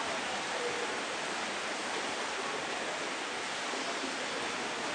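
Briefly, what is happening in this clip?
Steady wash of splashing water from swimmers racing freestyle in an indoor pool, echoing in the hall.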